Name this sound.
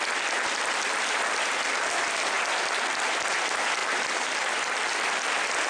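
audience applause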